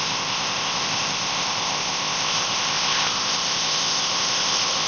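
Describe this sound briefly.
Troy-Bilt 2200 psi gas pressure washer running steadily, its engine note under the hiss of the high-pressure spray from an oscillating tip on concrete.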